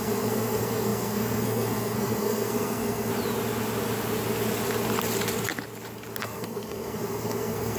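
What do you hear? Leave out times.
Steady buzzing hum of a honeybee swarm close up, thousands of bees moving into a wooden nuc box as their new hive.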